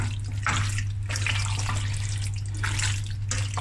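A spoon stirring and folding thick, creamy macaroni and prawns in a stainless steel pot: repeated wet, sticky squelching and scraping strokes, over a steady low hum.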